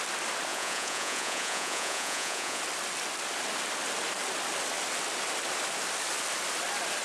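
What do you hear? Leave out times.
Steady rushing of a river in flood after heavy rain, the fast, swollen water churning in white-capped waves.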